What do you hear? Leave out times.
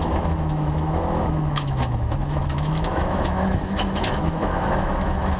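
Rally car's engine heard from inside the cabin, pulling hard on a gravel stage.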